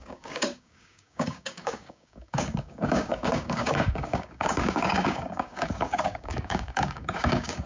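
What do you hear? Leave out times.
Hands handling a clear plastic packaging box and a cardboard insert, making a run of crackling, clicking plastic rattles.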